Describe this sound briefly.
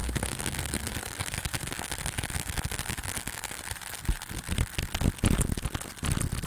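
Sped-up ASMR tapping and scratching of fingers and fingernails on a small deck of cards and a folded piece of card: a dense, fast crackle of clicks with no pause.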